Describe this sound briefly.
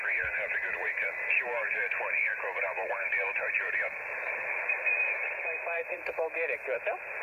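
A distant amateur station's voice received on single sideband through a Yaesu FT-817 transceiver's speaker.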